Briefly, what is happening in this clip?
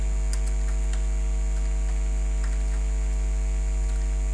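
Steady electrical mains hum, a low drone with a ladder of overtones above it, with a few faint clicks now and then.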